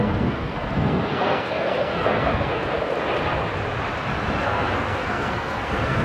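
Boeing 767-300 freighter's twin turbofan engines on landing approach: a steady jet rumble with a faint whine that slides slowly down in pitch as the airliner passes.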